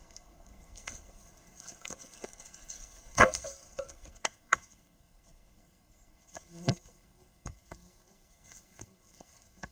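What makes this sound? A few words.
wooden sticks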